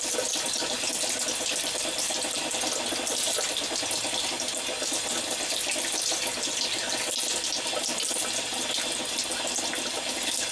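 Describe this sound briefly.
Tap water running into a ceramic washbasin while hands are rubbed and rinsed under the stream: a steady splashing with many small sharp spatters as the water breaks over the moving hands.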